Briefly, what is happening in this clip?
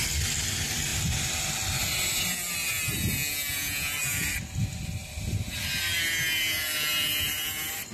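Cordless drill driving self-tapping screws through stone-coated steel roof tiles into steel battens.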